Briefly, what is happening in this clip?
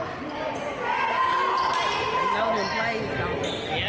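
Basketball dribbled and bouncing on a hardwood gym floor, with sneakers moving on the court, heard in a large gymnasium. Voices of players and onlookers calling out run through it.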